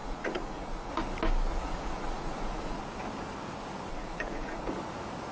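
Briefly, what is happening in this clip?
A few sharp clicks and taps as a baster tip knocks against the metal drip pan while fat is siphoned off.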